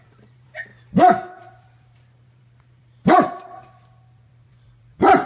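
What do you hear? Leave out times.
German Shepherd barking indoors.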